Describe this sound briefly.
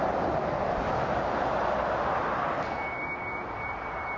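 Motorway traffic of heavy lorries and cars passing at speed.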